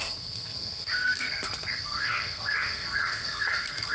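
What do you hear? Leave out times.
Forest ambience: birds calling over and over, with a steady high-pitched insect drone underneath.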